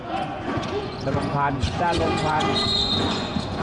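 A man's play-by-play commentary over a basketball being dribbled on a hardwood court during a game, with a brief high squeal about three seconds in.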